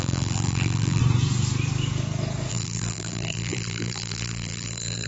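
A low, pulsing engine-like drone that slowly fades away, with a few faint ticks in the second half.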